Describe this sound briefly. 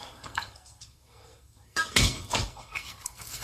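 Nylon scrub brush scrubbing the rough inside of a stone molcajete in a stainless steel bowl of water, rinsing out ground rice and stone grit.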